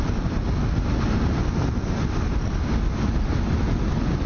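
Motorcycle running at motorway speed, with wind rushing over the microphone as a steady, loud rumble.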